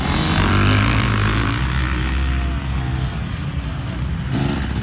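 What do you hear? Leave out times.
Motocross dirt bike engines running hard on the track, their pitch rising and falling repeatedly as the riders accelerate, shift and back off.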